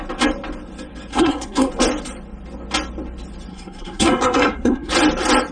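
Plastic food dehydrator trays clacking and knocking as they are handled and set back onto the stacked unit. The clacks come scattered at first, then a louder cluster comes near the end.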